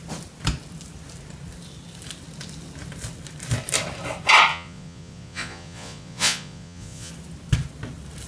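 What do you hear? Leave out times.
Kitchen knife cutting raw chicken breast and tapping on a plastic cutting board, with the soft wet sounds of the meat being handled: scattered short taps and scrapes at irregular moments.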